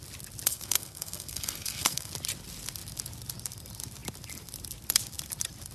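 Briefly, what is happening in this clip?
Small campfire of dry twigs burning fiercely, crackling and popping irregularly over a steady rushing of flame.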